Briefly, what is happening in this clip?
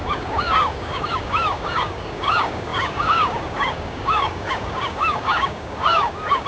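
A flock of geese honking.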